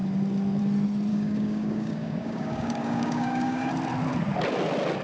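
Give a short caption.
Honda S2000's four-cylinder engine pulling at high revs with a steady note.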